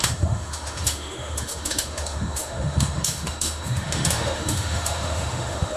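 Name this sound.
engine, hand tools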